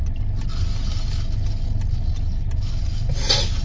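Steady low hum of a parked car's engine idling, heard from inside the cabin, with one brief hiss-like noise about three and a half seconds in.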